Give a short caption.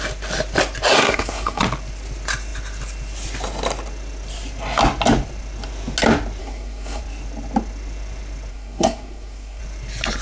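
Irregular knocks, clicks and rustles of handling: the camera being set down and fumbled against a cardboard box while things are moved about on a kitchen counter.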